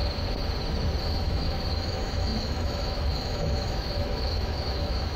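Crickets chirring steadily at one unbroken high pitch, with a low rumble underneath.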